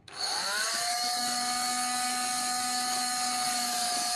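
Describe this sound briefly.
Oscillating multi-tool with a round grit-edged blade cutting into a red brick.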